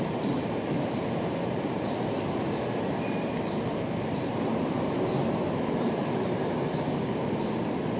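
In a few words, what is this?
workshop machinery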